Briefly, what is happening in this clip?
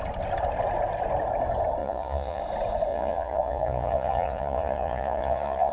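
Scuba diver breathing underwater through a regulator.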